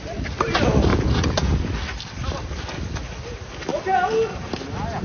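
Tennis rackets striking the ball during a rally: two sharp hits about a second apart, then a fainter one, over a low wind rumble on the microphone. A short call from a voice comes about four seconds in.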